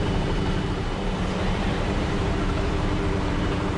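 A large truck's engine running steadily: a low rumble with a steady, even hum over it.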